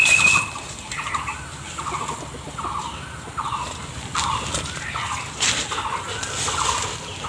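A small animal hidden in leaf litter giving short, repeated calls, about two a second, with a German shepherd sniffing at it. A few sharp clicks come at the start.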